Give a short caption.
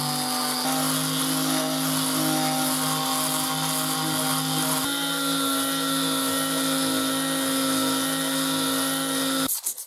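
An electric detail sander runs with a steady buzzing hum as it sands body filler on a cast-iron press frame.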